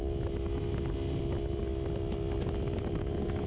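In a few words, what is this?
motorcycle engine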